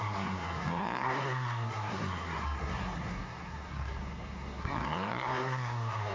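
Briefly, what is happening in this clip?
Mercedes-AMG GLB35 four-cylinder turbo engine blipped again and again through an aftermarket catless downpipe and valved catback exhaust. It runs as short rises and falls in pitch, in three runs with brief breaks, the first with the exhaust valves closed in comfort mode.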